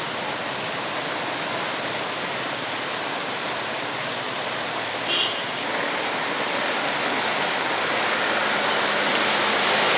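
Traffic ploughing through floodwater on a street: a steady rush of splashing water with a brief high tone about five and a half seconds in, and a vehicle engine growing louder near the end.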